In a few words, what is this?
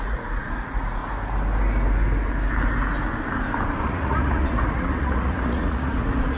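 wind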